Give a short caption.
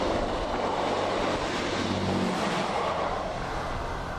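A diesel multiple unit approaching and running past.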